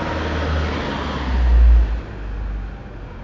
wissembourg: rue du pied de boeuf - the city, the country & me: siren of an approaching ambulance
the city, the country & me: october 15, 2010
Wissembourg, France, 15 October 2010